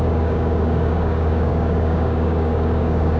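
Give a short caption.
Grumman AA-5's single piston engine and propeller droning steadily from inside the cabin, at an even, unchanging power setting while the aircraft descends on final approach.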